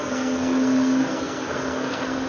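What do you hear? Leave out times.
Volvo EC750E high-reach demolition excavator running with a steady hum, while about five sharp knocks and clanks of demolition debris break in at irregular intervals.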